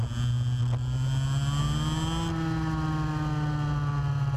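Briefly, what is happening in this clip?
Onboard sound of a 125cc two-stroke kart engine under way, its pitch rising and falling again and again as the kart speeds up and brakes through the corners.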